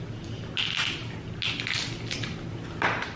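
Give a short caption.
King crab leg shells cracked and snapped apart by hand.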